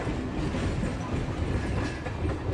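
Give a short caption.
Container freight train's flat wagons rolling past, wheels clattering over the rail joints.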